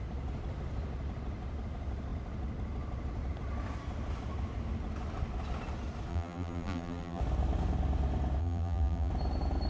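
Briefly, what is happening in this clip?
Steady low wind rumble on the microphone.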